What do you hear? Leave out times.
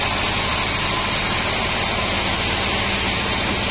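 Vertical band sawmill running steadily as its blade rips lengthwise through a large wadang log.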